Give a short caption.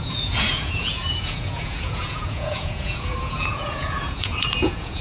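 Small birds chirping and twittering over a low steady rumble.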